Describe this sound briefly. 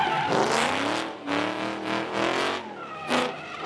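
Car engines revving hard, their pitch rising and falling again and again, with tyres squealing and skidding as the cars slide around the pit.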